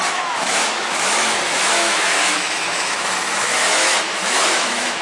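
Monster truck engine revving hard, its pitch climbing and dropping in repeated surges as the truck is driven around a dirt arena track, over a roar of arena noise.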